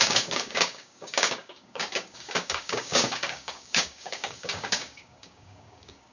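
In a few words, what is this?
paper bag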